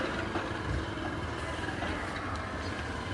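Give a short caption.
Steady low engine rumble, with a faint hum above it and a few small clicks and knocks.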